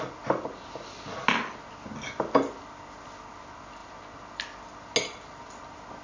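Metal fork scraping and clinking against a plate as pancakes are cut, in a short scrape followed by several separate sharp clinks.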